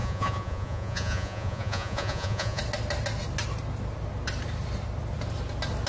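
Metal spatula scraping and clinking irregularly against a stainless steel wok as fried dough balls are scooped out of the oil to drain, over a steady low hum.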